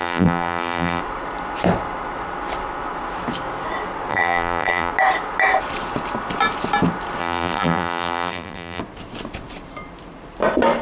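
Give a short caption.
Oil sizzling in a frying pan as egg-coated patties fry.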